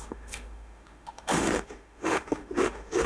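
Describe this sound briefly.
Close-up crunching and chewing of Chicharron ni Mang Juan puffed snack chips: runs of sharp, crisp crackles with short pauses between mouthfuls. The foil snack bag rustles as a hand reaches in for more.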